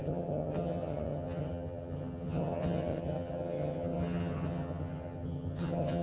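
Squash rally: the ball knocks sharply off rackets and walls about once a second, with the players' shoes on the wooden court floor under a steady rumble of the hall.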